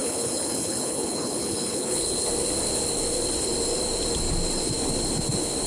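Night insects, crickets among them, trilling in a steady chorus, with a constant high-pitched note over an even hiss. A few soft low thumps come in the second half.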